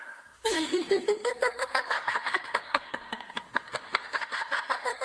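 A woman's high-pitched laugh, a long run of quick repeated ha-ha pulses, starting about half a second in and stopping near the end.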